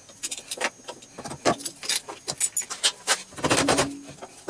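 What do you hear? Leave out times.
Scattered clicks, taps and knocks of hand tools and wooden gate parts being handled on a workbench.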